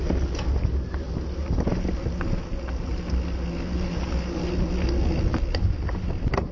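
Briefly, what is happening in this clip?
Wind buffeting the microphone of a camera on a mountain bike riding a dirt track, with rattling and knocks from the bike and tyres over the rough ground.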